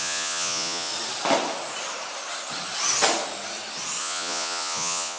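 Electric motors of radio-controlled karts whining, the pitch rising and falling as they accelerate and brake around the track. Two sharp knocks, about a second and a half apart, stand out as the loudest sounds.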